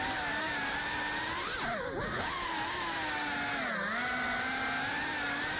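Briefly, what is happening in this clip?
GEPRC CineLog 35 FPV drone's motors and propellers whining, the pitch rising and falling with the throttle.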